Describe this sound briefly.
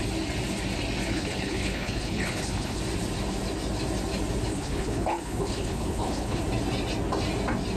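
Stir-frying at a commercial gas wok range: a steady noise from the burners and exhaust hood, with a metal ladle and spatula clanking against the wok a few times.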